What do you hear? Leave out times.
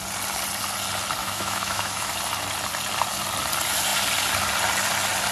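Flour-coated chicken pieces deep-frying in hot oil inside a wire frying basket.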